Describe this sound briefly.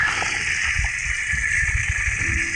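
Catfish deep-frying in a wok of hot oil: a steady sizzle and bubbling.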